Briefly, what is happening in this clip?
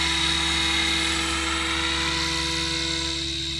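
XLPower 550 electric RC helicopter spooling up.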